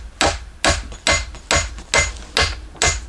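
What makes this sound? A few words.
hammer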